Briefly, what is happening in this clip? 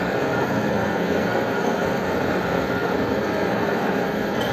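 Ship's engine-room machinery running.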